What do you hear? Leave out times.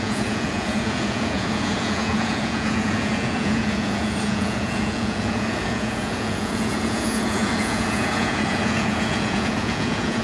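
Intermodal freight train's double-stack container cars and trailer flatcars rolling past at speed: a steady, unbroken rumble and rush of steel wheels on the rails.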